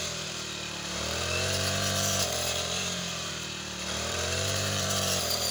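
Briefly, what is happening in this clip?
Small petrol engine of a shoulder-slung brush cutter running with a metal blade through standing wheat.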